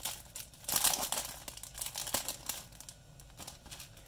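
Clear plastic bag crinkling and rustling as it is handled, in irregular bursts, loudest about a second in.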